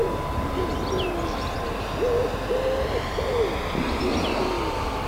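A bird calling with a series of short low hooting notes: one at the start, then a run of three or four about two seconds in.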